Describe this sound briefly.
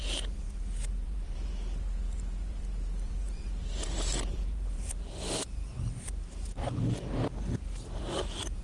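Plastic Lego pieces clicking and rattling as they are handled and pressed together: scattered soft clicks.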